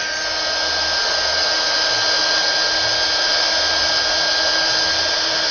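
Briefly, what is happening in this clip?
Plastic packaging rustling and clicking as it is handled.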